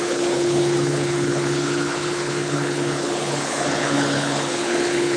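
Simplicity 7350 upright vacuum's 12-amp two-stage motor running steadily: an even hum over a rush of air.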